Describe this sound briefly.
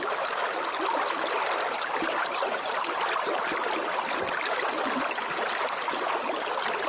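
A river running steadily: a constant wash of water with many small splashes over it.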